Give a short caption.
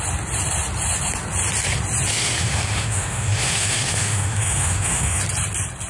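Rustling and wind noise on a handheld phone's microphone, with a low rumble and a few faint clicks.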